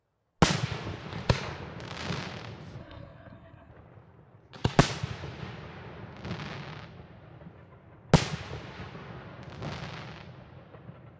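Aerial firework shells bursting, starting about half a second in: three sharp bangs, roughly one every three and a half seconds. Each is followed by a softer second report and a long rolling echo.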